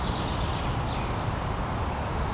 Ambient field recording for Central Park Archives project 2020.
Recorded with Zoom H4n.